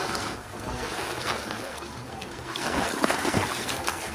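River current washing around a landing net held in the water, with a hooked silver salmon thrashing and splashing at the surface during the last second or so.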